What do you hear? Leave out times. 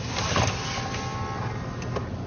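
Steady low engine and road hum heard inside a Mercedes-Benz car's cabin, with scattered short clicks and rustles over it.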